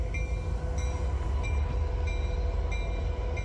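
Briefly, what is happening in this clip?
CN diesel-electric freight locomotive running close by: a loud, low engine rumble with a steady hum.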